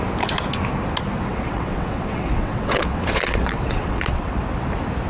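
A few faint, irregular clicks and crunches, the loudest a cluster about two and a half seconds in, over a steady high-pitched hiss.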